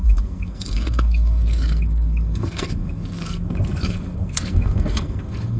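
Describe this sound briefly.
Low rumble in a car cabin, with the crunch of kettle chips being chewed and a few sharp clicks.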